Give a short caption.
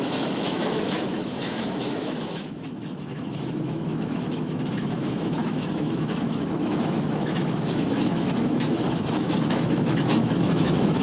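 Narrow-gauge mine train running along its track through a mine tunnel, with a steady rumble and its wheels clacking on the rails.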